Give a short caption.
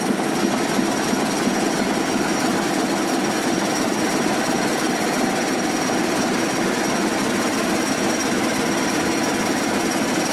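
The Rangatira freighter's multi-cylinder ship's engine running steadily at a loud, even level, its firing strokes making a fast, regular clatter.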